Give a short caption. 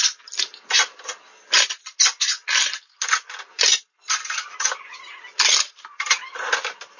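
Ceramic bowls and plates and metal cutlery clinking and knocking together while dishes are rinsed and handled in a stainless-steel sink: many sharp clinks in quick, irregular succession.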